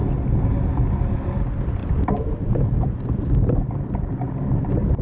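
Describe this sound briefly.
Bicycle riding noise on a concrete path.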